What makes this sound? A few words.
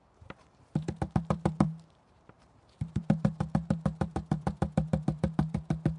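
gold pan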